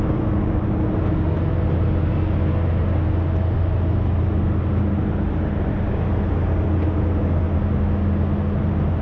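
Steady low machinery drone with a few constant hum tones over it, unchanging throughout.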